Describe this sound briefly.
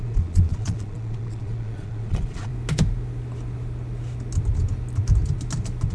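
Typing on a computer keyboard: irregular keystrokes in short clusters with pauses between them, over a steady low hum.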